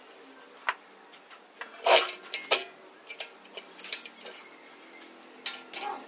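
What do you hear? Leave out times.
Scattered metallic clinks and knocks as a stainless steel stove frame and its gas valve fittings are handled and tightened with hand tools.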